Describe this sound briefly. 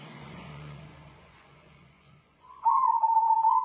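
Crossbred local zebra dove (perkutut) cooing.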